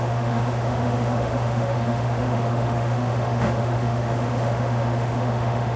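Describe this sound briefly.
Steady machine hum, with a few light clicks and knocks now and then.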